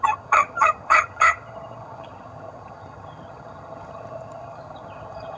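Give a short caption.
Eastern wild turkey toms gobbling.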